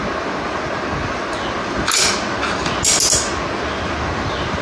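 A sharp click about two seconds in, then a quick cluster of three clicks about a second later, over faint room noise. These are mechanical switching clicks as power is switched back on to the V-Guard stabilizer and it starts up.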